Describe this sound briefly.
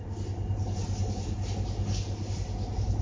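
Steady low hum and rumble of background noise, with a few brief faint rustles.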